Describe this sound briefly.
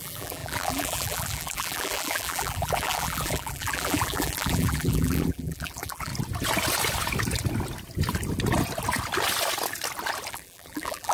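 Hands working through shallow muddy water to grab a fish: irregular wet sloshing and splashing.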